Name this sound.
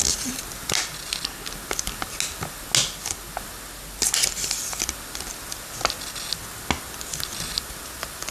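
paper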